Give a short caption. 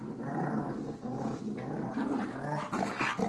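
Dogs growling in play while tugging on a toy, a Jack Russell terrier and a larger dog.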